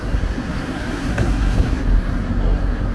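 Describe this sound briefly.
A car driving past.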